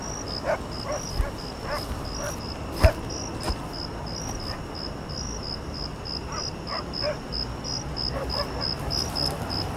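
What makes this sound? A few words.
cricket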